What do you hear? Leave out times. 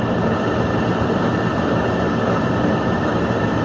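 A steady mechanical hum and hiss with a few faint constant tones, holding an even level without change.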